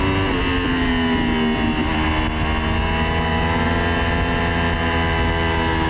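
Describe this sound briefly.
Onboard sound of a sport motorcycle's inline-four engine under way at speed, with wind rushing past. The engine note sweeps up and down as the throttle opens and closes, dropping sharply several times.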